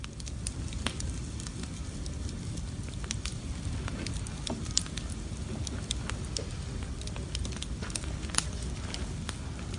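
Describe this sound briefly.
Wood campfire burning in a metal fire pit, crackling with scattered sharp pops over a low steady background.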